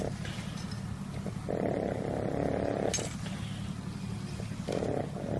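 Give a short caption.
A long-haired pet's low, steady rumbling.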